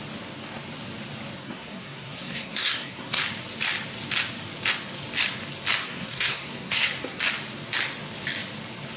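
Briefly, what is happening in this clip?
Hand pepper mill being twisted to grind black pepper into a stew.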